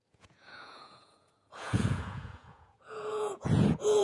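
A person's breathing close to the microphone: a soft breath, then a loud breathy rush like a gasp or sigh, and a short voiced sound falling in pitch near the end.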